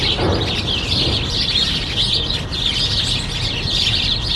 Into this tree, sparrows are fighting on the early morning, because these birds feel so good being fighting waking up !